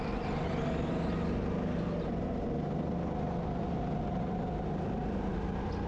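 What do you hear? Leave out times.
Engine of an SR5 200cc four-stroke rental kart running hard under way.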